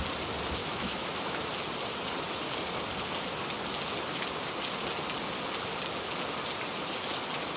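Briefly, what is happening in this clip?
Steady rain falling on leafy foliage: an even hiss with scattered drop ticks.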